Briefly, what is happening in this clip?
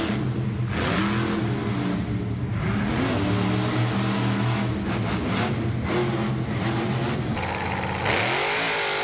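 Monster truck engine revving hard and repeatedly, its pitch climbing and falling with each throttle stab.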